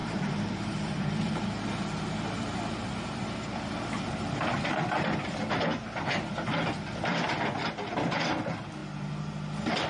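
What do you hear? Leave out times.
JCB 3DX backhoe loader's diesel engine running steadily as it digs.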